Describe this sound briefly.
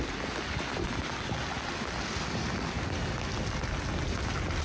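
Steady rain falling, with many small raindrop ticks over an even hiss.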